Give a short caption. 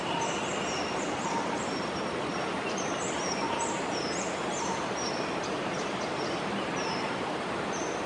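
Outdoor natural ambience: a steady hiss of background noise with many short, high bird chirps and calls scattered throughout.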